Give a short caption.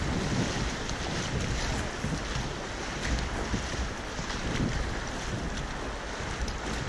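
River rapids rushing and splashing against the bow of an inflatable kayak, with wind buffeting the microphone in gusty low rumbles.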